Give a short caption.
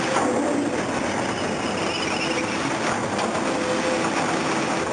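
Hydraulic excavator running with a demolition shear working scrap ship steel: a steady mechanical din of engine and hydraulics, with a wavering tone that comes and goes and a few short knocks of metal.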